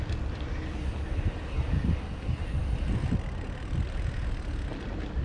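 Wind buffeting the microphone of a camera on a moving mountain bike: a steady low rumble that swells and dips in gusts.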